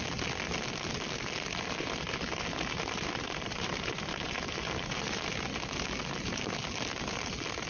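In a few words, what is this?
rain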